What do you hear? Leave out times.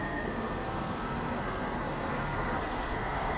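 Small electric RC airplane motor with a high whine that wavers up and down in pitch as the throttle changes, over a steady rush of wind.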